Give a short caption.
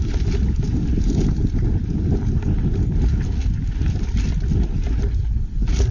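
Mountain bike ridden fast down a dirt singletrack: a continuous loud low rumble of wind on the handlebar-mounted camera microphone and tyres on the trail, with frequent short knocks and rattles from the bike over bumps.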